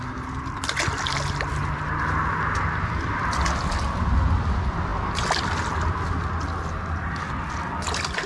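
Water sloshing in a bucket of freshly caught crucian carp as the fish are moved and sorted, with a few light sharp knocks.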